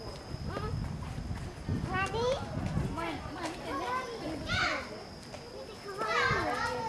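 Children's voices chattering and calling in short high-pitched bursts, with a faint steady high whine underneath.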